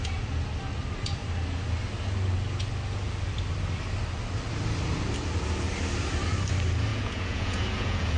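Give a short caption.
A steady low rumble with a few light clicks scattered through it.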